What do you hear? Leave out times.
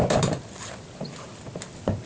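Wire whisk stirring stiff cookie dough in a stainless steel bowl.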